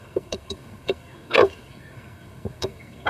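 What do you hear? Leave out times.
A hand nail puller working nails out of old wooden fence posts.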